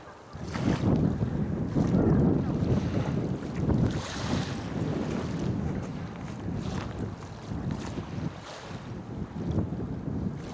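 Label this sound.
wind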